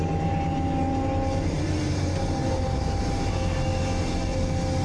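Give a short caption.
Multidocker material handler running from inside its cab: a steady low engine hum.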